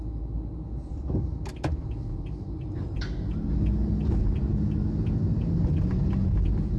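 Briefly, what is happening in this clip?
Car driving, heard from inside the cabin: a steady low engine and road rumble.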